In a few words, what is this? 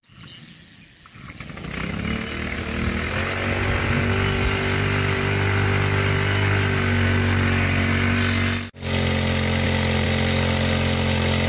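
sprayer engine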